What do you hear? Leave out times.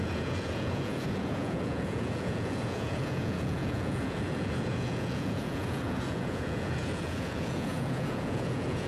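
CSX double-stack intermodal freight train rolling past steadily, a loud continuous rumble and clatter of steel wheels on rail.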